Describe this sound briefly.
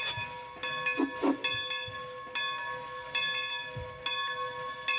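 Steam locomotive, a 1925 Baldwin 2-8-0, hissing steam.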